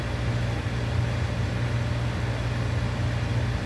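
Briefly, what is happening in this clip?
Pot of chicken soup boiling under a glass lid on an electric stove: a steady low rumble and hum with no breaks.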